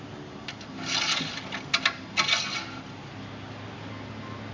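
Engine oil dipstick being drawn out of its tube and handled for an oil-level check: two short scraping rubs, about a second and two seconds in, with a couple of light clicks between them.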